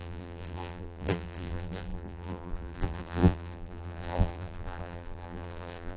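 Hands handling a foam-padded laptop sleeve, turning it inside out, with the fabric rubbing and rustling. There are a few soft knocks, the loudest about halfway through.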